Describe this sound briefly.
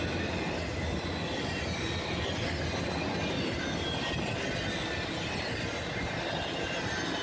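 Intermodal freight cars rolling past close by: wheels running and rattling over the rails, with high-pitched wheel squeal.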